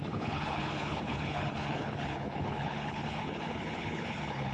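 Mahindra Arjun Novo 605 DI 4WD tractor's four-cylinder diesel engine running steadily under load, hauling a fully loaded trolley through deep mud.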